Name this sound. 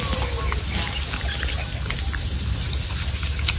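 rooster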